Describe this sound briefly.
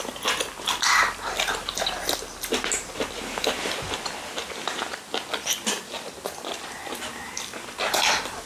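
Close-up mouth sounds of eating fufu and egusi soup by hand: chewing, lip smacks and fingers being sucked clean, a run of short wet clicks.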